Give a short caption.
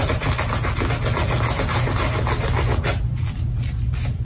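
Shaving brush scrubbing lather over a stubbly face.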